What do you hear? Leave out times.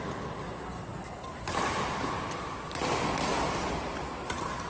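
Badminton doubles rally.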